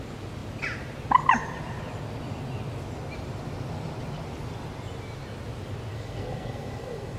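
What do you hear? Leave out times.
Mute swan cygnets peeping.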